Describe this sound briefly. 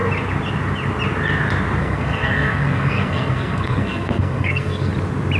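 Grey francolin chicks giving faint, short high peeps, scattered irregularly, over a steady low hum.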